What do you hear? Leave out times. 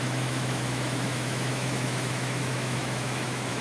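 Steady rush of a river and waterfall in flood after heavy rain: a dense, even hiss.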